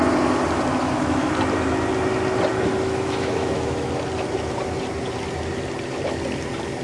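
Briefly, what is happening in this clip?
Outboard boat engines running steadily at speed, a constant engine tone that slowly fades, over the rush of water and wind.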